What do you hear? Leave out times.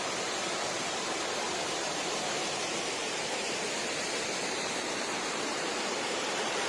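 Steady rush of a rocky mountain stream and small waterfall cascading over granite slabs into a pool, slowly growing louder.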